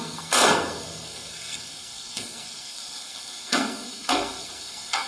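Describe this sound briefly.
Metal clanks on a steel mould box as a metal frame is set down over plastic film.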